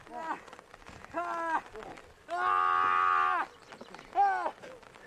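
Wordless human shouts and yells: several short rising-and-falling yells, and one long held yell about two and a half seconds in, the loudest sound.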